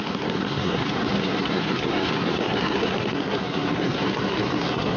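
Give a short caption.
Belt-driven table circular saw (serkel) running and ripping teak logs: a rapid steady pulsing drive under a harsh rasp of the blade cutting.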